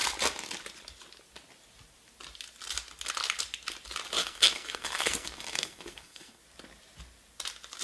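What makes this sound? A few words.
foil wrapper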